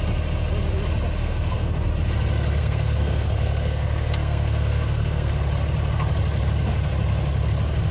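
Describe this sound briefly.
Tractor diesel engine idling steadily, a deep even hum with a few faint scattered ticks.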